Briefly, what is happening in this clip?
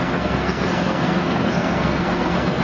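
Plywood cutting plant with Zaffaroni MLS multirip saws and panel conveyors running.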